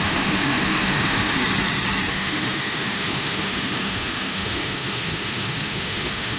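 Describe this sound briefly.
Corn puff snack extrusion line running.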